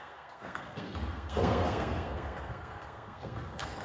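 Table tennis ball clicking off bats and table during a rally, a handful of sharp ticks, with a heavier thud about one and a half seconds in.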